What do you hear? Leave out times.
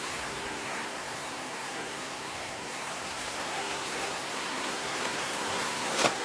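Sea surf washing and breaking over a rocky reef shore.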